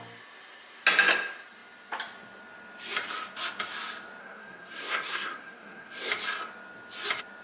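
Kitchen knife cutting through an apple and a flaky croissant on a cutting board: short rasping cuts, a cluster of them about three seconds in, then single strokes roughly a second apart. A louder knock comes about a second in.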